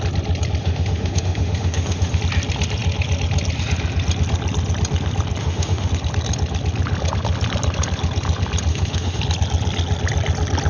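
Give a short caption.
Water trickling and pouring from a dirt channel into a rat's burrow as it floods, over a steady engine hum.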